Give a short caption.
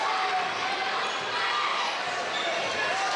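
Basketball being dribbled on a gym's hardwood floor, with steady crowd chatter and shouts from players and spectators.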